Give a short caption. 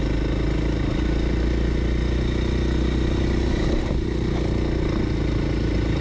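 Motorcycle engine running while riding off-road, its revs rising and falling with the throttle.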